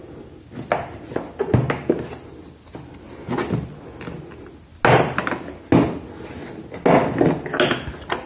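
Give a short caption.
Hard plastic tool case being unlatched and opened: the red snap latches click open and the plastic lid knocks and rattles as it is handled. Several sharp clicks and knocks.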